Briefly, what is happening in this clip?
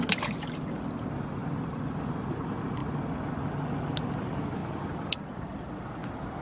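Steady low rumble of a boat's Yamaha 115 outboard motor idling.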